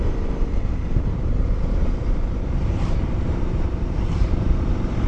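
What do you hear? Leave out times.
Motorcycle engine running steadily while riding at road speed, under a heavy rush of wind on the bike-mounted microphone.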